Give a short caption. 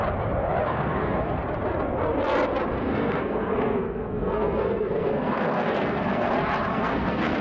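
Jet noise from a Eurofighter Typhoon's two Eurojet EJ200 turbofans as it flies a display manoeuvre overhead.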